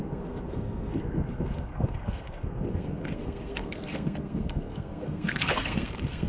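A hooked fish splashing as it is scooped into a landing net beside the boat, a short rush of water about five and a half seconds in. Under it, a steady low wind rumble on the microphone and small scattered clicks.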